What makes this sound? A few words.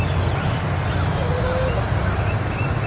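dog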